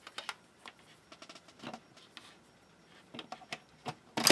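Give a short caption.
Clicks and knocks from handling a set-top box's plastic front panel against its metal case.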